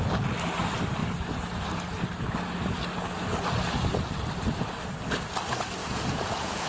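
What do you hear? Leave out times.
Storm-surge waves on the flooded Elbe splashing against a quay edge, with strong wind buffeting the microphone.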